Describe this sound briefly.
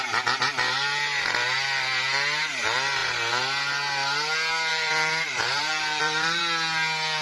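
Maestro mini chainsaw's two-stroke engine running at high revs as it rips lengthwise through a coconut palm log.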